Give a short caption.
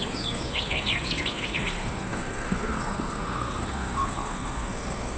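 Field ambience of insects droning steadily on a high pitch.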